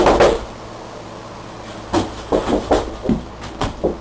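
Knocking on a door: a quick burst of loud knocks at the start, then a pause, then a scattering of lighter knocks and thuds in the second half.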